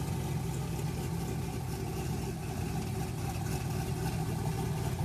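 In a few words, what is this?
truck engine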